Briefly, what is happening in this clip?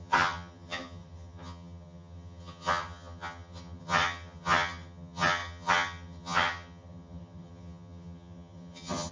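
Kitchen knife slicing eggplant and onion on a wooden chopping board: irregular knocks of the blade striking the board, coming in quick runs with pauses between.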